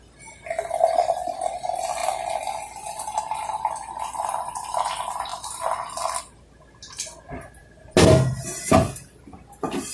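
Hot water poured from a gooseneck kettle into an AeroPress chamber onto coffee grounds: a steady trickling pour whose pitch rises slowly as the chamber fills, stopping just under six and a half seconds in. A couple of seconds later the kettle is set down with two loud clunks.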